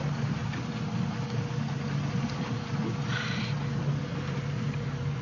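Boat engine running steadily, heard from on board as a low hum with a faint steady whine above it. A brief rustling noise about three and a half seconds in.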